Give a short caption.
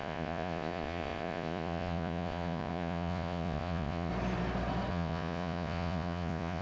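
Scania 6×4 tractor unit reversing slowly with a heavy multi-axle trailer: its diesel engine runs steadily at low revs while a reversing alarm beeps in an even rhythm.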